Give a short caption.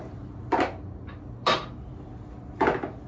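Dishes and kitchen items being handled and set down.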